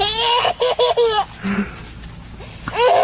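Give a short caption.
A baby laughing and a dog barking in short bouts.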